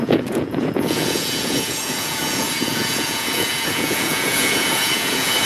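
Train rolling past with a steady rumble and a few wheel clicks over the rail joints. About half a second in, a shrill wheel squeal of several steady high tones sets in and keeps going.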